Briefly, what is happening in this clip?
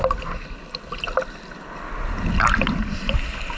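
Water sloshing and gurgling around a camera held underwater, with irregular knocks and rubbing against the camera body that come and go in louder flurries.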